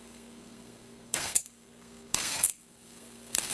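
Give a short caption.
High-voltage electric arc sparking into pancake syrup in a metal bottle cap.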